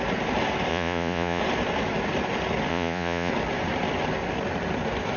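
World Class Mega Mini fountain, a small ground firework, burning with a steady hiss as it sprays sparks.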